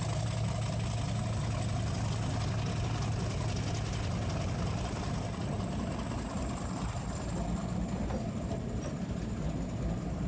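Class 50 diesel locomotive's English Electric 16-cylinder engine running with a steady low drone and a thin high whine above it as it draws its coaches away, easing slightly in the second half as the locomotive moves off.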